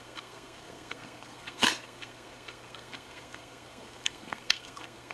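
Eating instant ramen with chopsticks: small wet chewing sounds and light clicks, with a short louder slurp of noodles about two seconds in and smaller ones near the end.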